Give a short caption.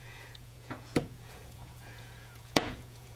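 Wooden wire soap cutter working through a loaf of very hard castile soap.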